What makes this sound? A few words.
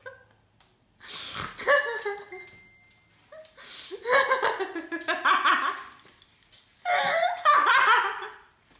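laughter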